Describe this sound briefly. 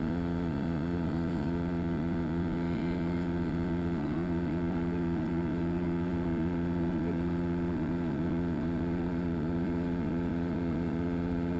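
A boat's engine running at a steady speed, a constant low hum that does not change.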